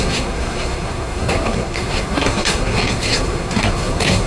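Scissors snipping through a sheet of 3D puff heat-transfer vinyl on its plastic carrier: a series of short, crisp cuts, a few at first and more from about one and a half seconds in, the loudest near the end.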